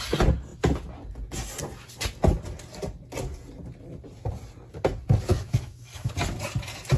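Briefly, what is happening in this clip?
A series of knocks and clatter from handling.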